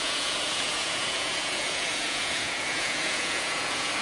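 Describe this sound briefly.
Steady, even hiss of room noise with no distinct events.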